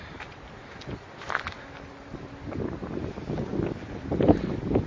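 Outdoor ambience of wind on the microphone and footsteps on a path, growing louder over the last few seconds.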